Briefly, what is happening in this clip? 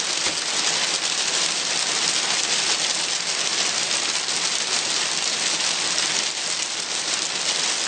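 Light hail falling steadily on a garden pond, rocks and leaves: a dense, even hiss of many small hits.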